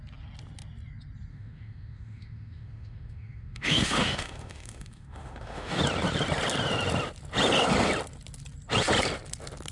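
RC rock crawler climbing rock: tyres scrabbling and crunching on rock and loose gravel, with a faint electric motor and gear whine. A sharp crunch comes about three and a half seconds in, followed by longer spells of crunching and another short burst near the end.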